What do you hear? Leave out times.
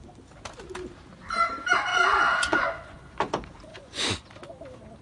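Domestic pigeons cooing in a loft.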